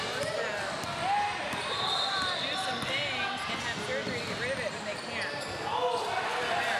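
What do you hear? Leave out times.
Basketball game sounds in a gymnasium: a ball being dribbled on the hardwood court under a running mix of players' and onlookers' voices, echoing in the large hall. A few short high-pitched squeaks cut through now and then.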